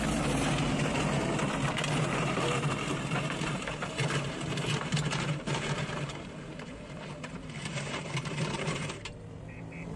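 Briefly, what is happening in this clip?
JCB backhoe loader's diesel engine running while its bucket scrapes and drags rocky soil, with stones clattering and grinding.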